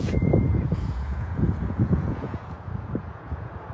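Power liftgate of a 2024 Cadillac LYRIQ closing, with its warning chime giving one steady high beep about half a second in. Low, uneven rumbling noise runs underneath.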